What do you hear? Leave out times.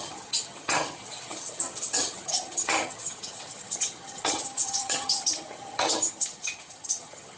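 Urad-dal batter on bread sizzling steadily as it shallow-fries in oil in a metal kadai.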